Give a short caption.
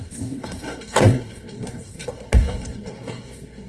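Heeled shoes clicking on a tiled floor as a person walks.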